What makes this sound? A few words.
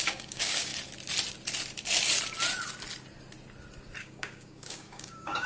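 plastic bag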